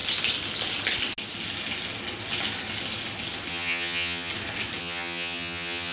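Hot oil sizzling and crackling steadily in a frying pan, with a brief dropout about a second in.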